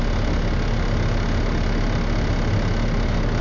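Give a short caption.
Class 33 diesel locomotive's Sulzer eight-cylinder engine running steadily, heard from inside the cab.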